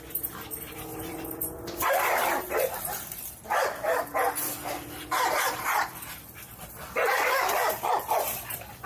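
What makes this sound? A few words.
dogs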